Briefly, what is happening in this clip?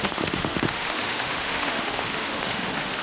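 Steady rain falling.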